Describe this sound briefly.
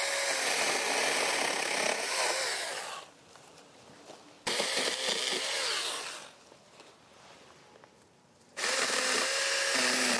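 Saker 20-volt cordless mini electric chainsaw running in three bursts while cutting through the stems of a small tree at its base.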